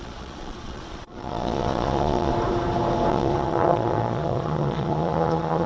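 Flowing river water as an even rushing hiss for about a second, then an abrupt cut to an airplane flying overhead: a steady engine drone with several held tones.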